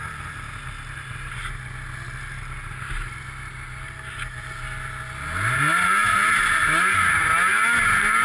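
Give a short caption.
Snowmobile engine revving up briefly.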